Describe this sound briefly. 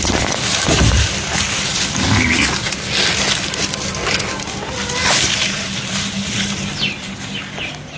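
Goats moving and feeding in straw, with scattered rustles and knocks and a few faint, short animal calls.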